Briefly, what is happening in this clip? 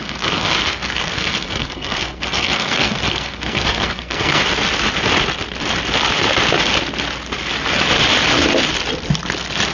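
Clear plastic shipping bag crinkling and rustling as a purse is pulled from a cardboard box and unwrapped, in irregular stretches with a few sharp crackles and short pauses.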